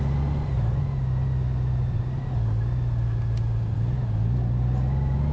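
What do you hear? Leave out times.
Honda Gold Wing's flat-six engine running at low road speed.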